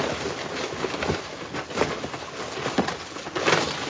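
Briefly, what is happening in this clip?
Hands rummaging through paper slips inside a fabric storage basket: irregular rustling and crinkling with small clicks.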